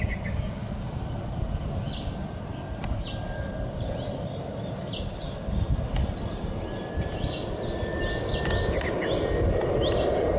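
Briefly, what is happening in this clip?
Small birds chirping over and over above a low outdoor rumble.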